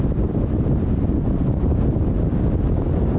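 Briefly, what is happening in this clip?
Steady rumble of a car driving at speed: tyre and road noise mixed with wind rushing over the microphone, even throughout with no engine pitch changes.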